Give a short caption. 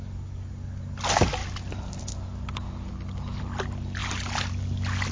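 Water splashing and trickling along a moving kayak.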